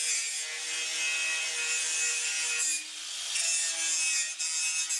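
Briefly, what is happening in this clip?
DeWalt 4.5-inch angle grinder with a small wire wheel running against the metal riffle tray of a dry washer, scrubbing off the residue left by the old riffle cloth.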